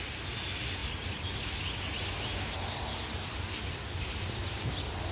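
Outdoor street ambience: a steady low rumble and hiss with a few faint bird chirps.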